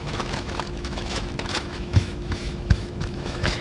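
Natural tissue paper crinkling and rustling with quick irregular crackles as it is handled by hand, unfolded and smoothed flat.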